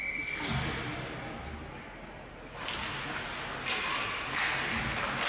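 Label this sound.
whistle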